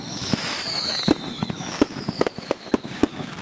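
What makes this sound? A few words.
fireworks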